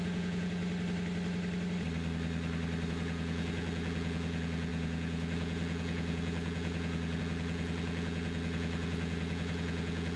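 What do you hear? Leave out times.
Lexus SC 400's 1UZ-FE V8 starting and settling into a steady idle through an aftermarket exhaust with a cutout.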